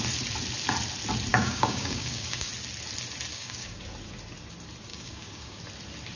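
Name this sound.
frying food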